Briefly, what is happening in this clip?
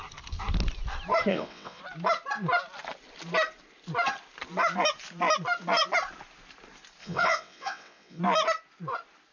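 Canada goose honks and clucks.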